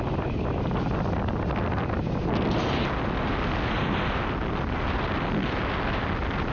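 Wind rushing and buffeting over an action camera's microphone while kitefoiling at speed, a loud steady rumble. It turns brighter and fuller about two and a half seconds in.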